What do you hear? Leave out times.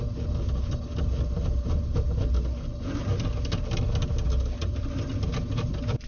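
Drain-cleaning machine motor running steadily with a low rumble while a clogged, grease-filled kitchen sink drain line is being cleared, with occasional clicks and knocks.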